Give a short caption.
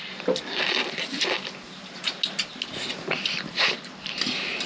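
People eating noodle soup: irregular slurps, chewing and small clicks, with several louder slurps.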